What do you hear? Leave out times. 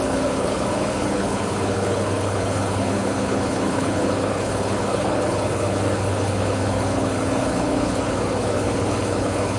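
Steady low machinery hum of running plant equipment.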